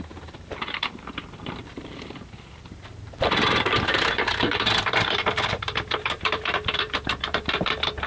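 Ratchet wrench clicking rapidly as bolts are tightened on the lower mount of a steel tractor grill guard. The clicking starts about three and a half seconds in and runs on quickly, after a few faint handling rustles.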